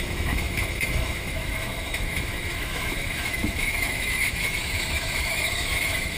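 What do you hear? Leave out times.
Steady low rumble and hiss of a boat at sea, with wind on the microphone and a few faint clicks.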